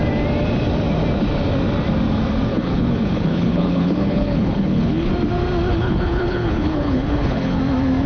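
Motorcycle engine running steadily while riding along a dirt road, its note wavering a little, over a dense rumble of road noise.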